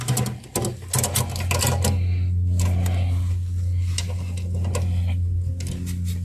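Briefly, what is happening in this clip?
Ratcheting wrench clicking as nylock nuts are run down on the A/C compressor bracket studs.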